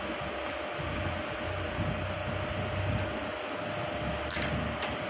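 Electric fan whirring steadily with an even hiss and a constant hum. Two light clicks come about four and four and a half seconds in.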